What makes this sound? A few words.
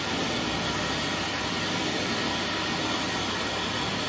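hand dryer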